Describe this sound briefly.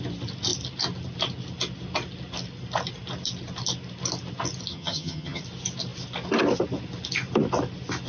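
Close-miked wet eating sounds: sticky clicks, smacks and squelches from chewing spicy-sauced seafood and from gloved hands handling sauce-coated scallops in their shells, over a steady low hum.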